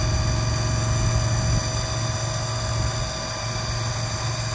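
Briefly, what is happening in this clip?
Engine of a Mule shed mover running steadily with a high, many-toned whine as it moves a shed.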